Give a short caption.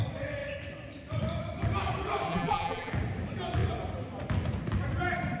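Basketball bouncing on a hardwood gym floor during a pickup game, with sharp knocks of the ball scattered through, under players' indistinct voices calling out across the court.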